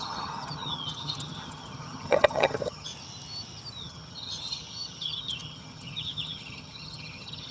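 A ceramic lid set down on a small earthenware crock with a brief ringing clink about two and a half seconds in. Around it, birds chirp and a steady high insect buzz carries on in the open field.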